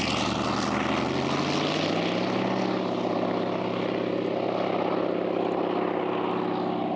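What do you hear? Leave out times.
Bristol Centaurus 18-cylinder sleeve-valve radial engine of a Hawker Sea Fury running at high power on a low, fast pass. Its pitch falls as it goes by.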